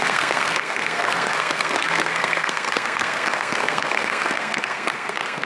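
Theatre audience applauding, the clapping fading away near the end.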